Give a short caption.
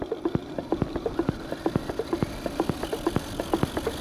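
Onboard sound of an electric RC monster truck driving over a rough dirt track: rapid, irregular knocks and rattles from the body and suspension over a steady drivetrain hum, heard through the camera mounted on the truck.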